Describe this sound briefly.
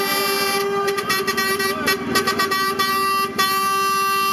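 Truck air horns sounding in long held blasts, several notes together in a chord, broken by a few short gaps.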